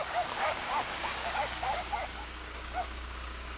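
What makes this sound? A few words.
dog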